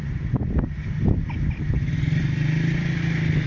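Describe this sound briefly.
Motorcycle engine running steadily close by.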